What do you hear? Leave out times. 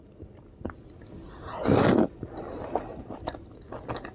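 Close-miked chewing and biting of steamed vegetable momos dipped in chutney: a dense run of soft, wet mouth clicks.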